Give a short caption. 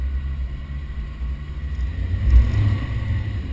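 Land Rover Defender 110 engine pulling through soft sand dunes, heard from its bonnet with a heavy low rumble.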